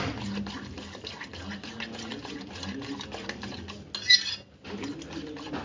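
Semolina, bread and curd batter being mashed and mixed by hand in a steel pot, with a run of small knocks and clicks against the metal. A brief, louder, sharper sound comes about four seconds in.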